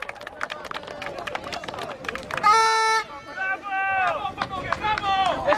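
Footballers' voices shouting on an open pitch in a goal celebration, with a quick run of sharp clicks through the first half and one held, steady-pitched call about two and a half seconds in.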